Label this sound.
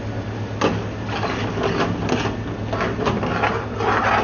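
ladle and pan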